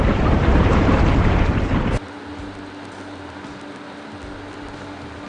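Machinery noise in a ship's hydraulic ram steering gear room: a loud low rumble that cuts off abruptly about two seconds in, leaving a quieter steady hum with a faint constant tone.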